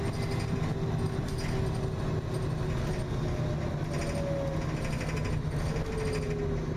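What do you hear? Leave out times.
Inside a Scania OmniCity articulated bus under way: the engine drone and drivetrain whine rise and fall in pitch as the bus accelerates and changes gear, over a heavy road rumble with small cabin rattles.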